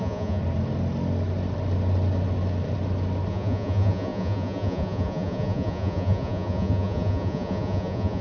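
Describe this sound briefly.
Machinery running steadily: the engines of a skid-steer loader and a portable generator hum at idle.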